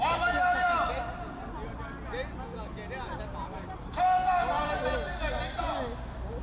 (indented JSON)
{
  "title": "Control Yuan, Taipei - labor protests",
  "date": "2012-05-01 15:20:00",
  "description": "labor protests, Sony PCM D50 + Soundman OKM II",
  "latitude": "25.05",
  "longitude": "121.52",
  "altitude": "15",
  "timezone": "Asia/Taipei"
}